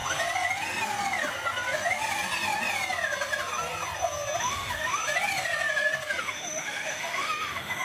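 RC crawler truck's electric motor and gears whining, the pitch rising and falling with the throttle as it drives through muddy water. The sound cuts off suddenly near the end.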